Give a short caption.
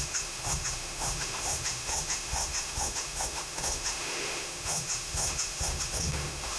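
Scissors cutting blouse fabric in quiet, uneven snips, with the cloth rustling as it is moved.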